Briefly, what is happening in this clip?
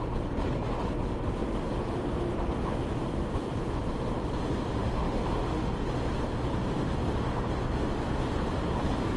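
Suzuki Burgman 125 single-cylinder scooter running at steady highway cruising speed, its engine drone mixed with heavy wind rush over the onboard microphone.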